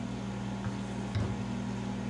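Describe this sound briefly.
Steady low electrical hum in a small room.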